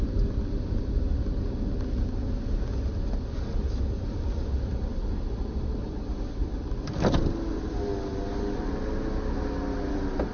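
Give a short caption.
Car engine and tyre noise heard inside the cabin while driving.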